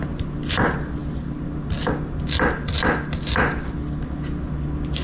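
Chef's knife chopping an onion on an end-grain wooden cutting board: about seven sharp knife strikes at uneven intervals.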